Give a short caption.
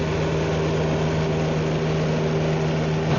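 Engine and flail mulcher of a remote-controlled Berti E-Trail tracked mower running steadily while mowing, the sound changing abruptly several times between clips.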